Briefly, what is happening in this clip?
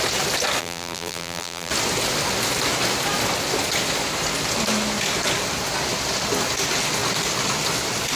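Hailstorm.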